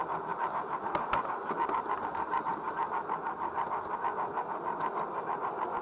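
LGB garden-scale model train running along its track, heard from a camera riding on it: a steady hum of the small electric motor, gears and wheels on the rails, pulsing in a rapid, even rhythm.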